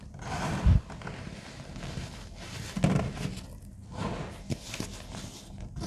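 Loose powdery baking soda squeezed and crumbled between the fingers, crunching in a series of separate squeezes about a second apart.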